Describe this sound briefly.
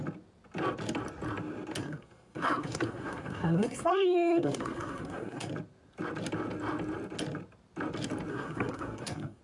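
A Cricut cutting machine's motors whine as they drive a heated Foil Quill across the mat to press foil onto the card.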